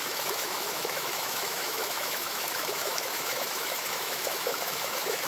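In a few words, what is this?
stream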